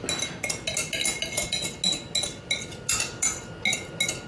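A kitchen utensil clinking and scraping against bowls as egg yolk mixture is emptied into a stainless steel mixing bowl: an uneven run of sharp clinks, about three a second, each with a short metallic ring.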